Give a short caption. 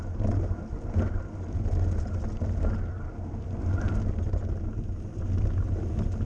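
Mountain bike riding over a rough dirt trail, heard from a camera mounted on the bike or rider: a steady low rumble with frequent knocks and rattles from the bumps.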